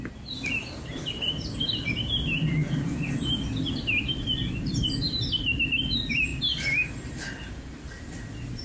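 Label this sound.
songbird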